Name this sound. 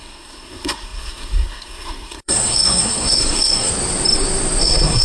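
insects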